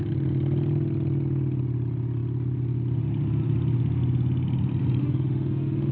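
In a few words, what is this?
motorcycle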